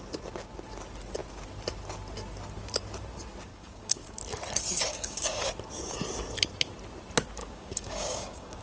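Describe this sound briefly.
Close-miked chewing and biting of yellow rice and chicken curry eaten by hand, with many irregular wet mouth clicks and smacks.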